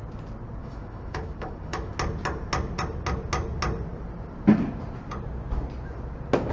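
Fuel dispenser nozzle clicking rapidly, about four clicks a second for a couple of seconds, as a 40-gallon steel transfer tank is topped off to full, followed by two louder clunks.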